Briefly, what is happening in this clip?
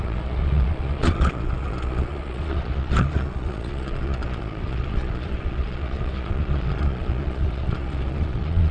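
Wind rushing over the microphone of a camera on a moving gravel bike, a steady noise heaviest in the low end.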